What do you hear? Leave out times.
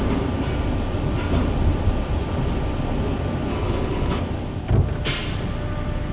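Inside a Hyundai car's cabin, the idling car makes a steady low hum. Over it come a few heavy thumps as the trunk lid and a rear door are shut.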